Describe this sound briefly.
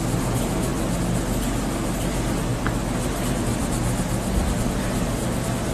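Colored pencil scribbling on paper in quick back-and-forth shading strokes, over a steady low hum.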